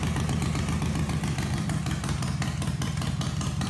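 Harley-Davidson V-twin motorcycle engine idling with a steady, even pulsing beat.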